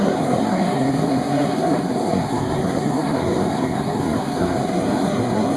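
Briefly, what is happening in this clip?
Steady drone of an aircraft's engine heard from inside the cabin in flight: a constant hum of several even tones over a rushing noise, unchanging throughout.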